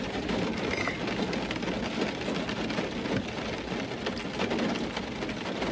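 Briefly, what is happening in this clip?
Steady hiss inside a car cabin, with a few faint clicks and soft rustles of something being handled.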